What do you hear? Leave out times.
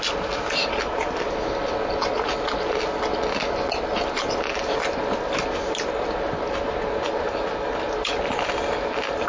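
Close-up chewing and wet mouth sounds of someone eating slices of boiled pork.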